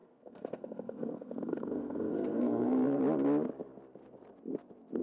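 A 2016 Sherco enduro motorcycle's engine on a dirt trail. It pulls up from low revs with a slow, even beat and revs harder to a peak about three seconds in. The throttle then eases off for a second or so and opens up again near the end.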